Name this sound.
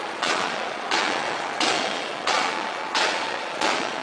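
forging hammer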